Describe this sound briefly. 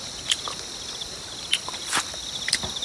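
Footsteps on a path through dry brush: scattered, irregular sharp crunches and clicks, over a faint steady high insect drone.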